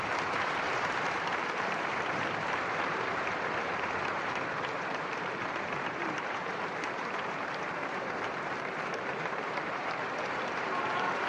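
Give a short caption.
Opera-house audience applauding steadily and at length right after an operatic duet ends, heard on an old live recording.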